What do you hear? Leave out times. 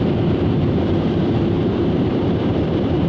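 Car wash air dryer blowers running: a steady, loud rush of air with a constant hum.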